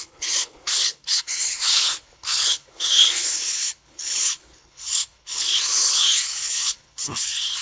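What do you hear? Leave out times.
King Size permanent marker drawing on paper: a faint, irregular run of short scratchy strokes and quick scribbles with brief pauses between them.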